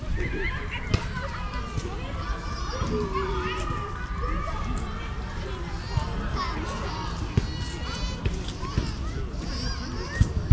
Luisenstädischer Kirchpark, Berlin - playground ambience
Luisenstädischer Kirchpark, Berlin, playground ambience on a autum Sunday afternoon
(Sony PCM D50, DPA4060)
Deutschland, 8 November